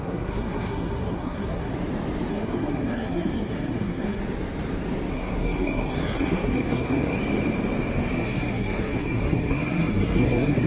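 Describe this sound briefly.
Moscow Metro train sound.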